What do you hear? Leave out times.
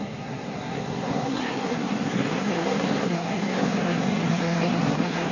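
A side-by-side harvester's engine and machinery running.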